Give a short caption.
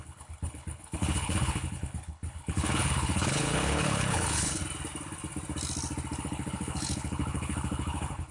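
Honda Supra motorcycle's single-cylinder four-stroke engine being started.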